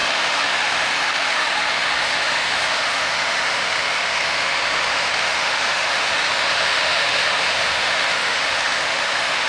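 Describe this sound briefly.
Small mains-powered machine, likely the air pump feeding the tubing, running steadily.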